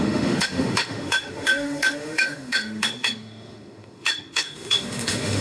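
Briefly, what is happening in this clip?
A hammer striking the welded steel beam of a Bedford truck's front axle.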